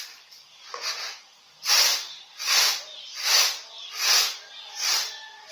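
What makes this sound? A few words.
winnowing tray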